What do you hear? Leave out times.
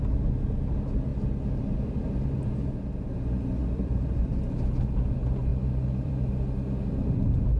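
A car being driven: steady engine and road rumble, with a low engine hum that fades and comes back a few times.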